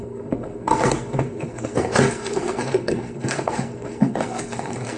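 Cardboard product box being opened by hand: flaps pulled open and the contents handled, with scattered scrapes, rustles and light knocks.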